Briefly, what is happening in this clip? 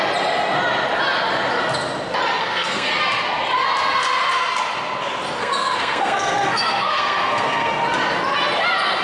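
Live volleyball rally in a gymnasium: players calling and spectators shouting, with the thuds of the ball being struck.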